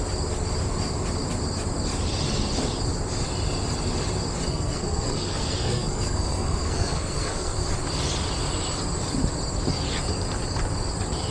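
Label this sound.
insects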